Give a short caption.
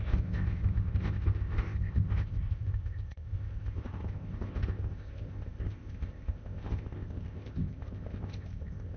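Soviet UAZ off-road vehicle's engine running as it drives a rough dirt mountain track, heard from inside the cab, with knocks and rattles from the body over the bumps.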